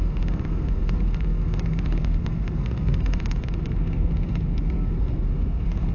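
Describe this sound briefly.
Steady low rumble inside the cabin of an Airbus A319 taxiing with its jet engines at idle.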